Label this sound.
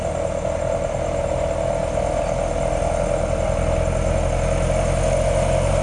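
truck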